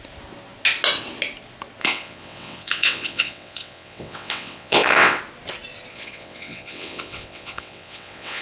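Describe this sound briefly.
Needle-nose pliers working the small tabs on a steel outlet cover plate: scattered sharp metal clicks and clinks.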